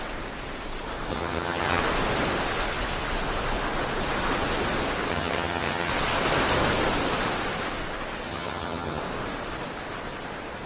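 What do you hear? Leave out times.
Steady heavy rain with a low rumble of thunder underneath.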